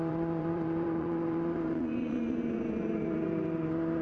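Yamaha R6 inline four-cylinder sport-bike engine running at a steady cruising speed, its pitch holding level. About halfway through, a fainter second engine tone glides slowly down in pitch for a couple of seconds.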